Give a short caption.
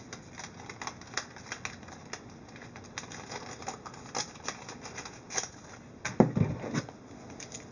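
Hockey trading cards and their packaging being handled.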